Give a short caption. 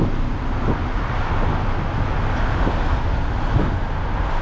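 A moving car's steady road and engine noise, a low rumble with a hiss over it.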